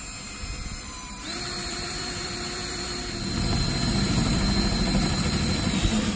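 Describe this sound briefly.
Ryobi cordless drill with an 8 mm bit drilling through the steel rail of a metal shelf unit.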